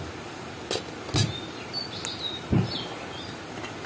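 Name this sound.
kitchenware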